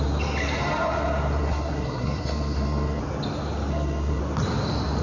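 Volleyball being hit and passed on a hardwood gym court: sneakers squeaking on the floor, with a sharp smack of the ball about four and a half seconds in. Players' voices and a steady low hum underneath.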